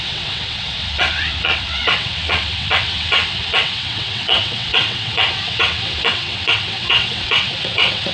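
Oil sizzling steadily around pitha frying in an iron wok. From about a second in, a regular series of sharp clicks, about two a second, rises above the sizzle as the loudest sound.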